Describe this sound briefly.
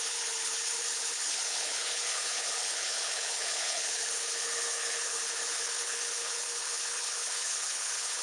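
High-speed spindle motor of a homemade CNC machine drilling shelf-pin holes in a chipboard cabinet panel.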